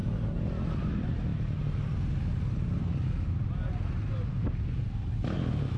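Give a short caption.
Motorcycle engines running as several motorcycles ride slowly past, one after another, with people talking in the background.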